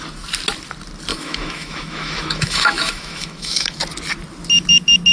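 Small hand pick striking into soil several times, then a metal-detecting pinpointer beeping rapidly in short, evenly spaced high beeps about four and a half seconds in. The beeping signals a metal target close to the probe tip.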